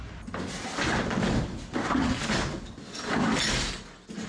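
Rubble and crushed stone rattling and crunching as a bucket of it is tipped out onto a floor of broken stone, with steps crunching through the rubble, in several noisy spells about a second apart.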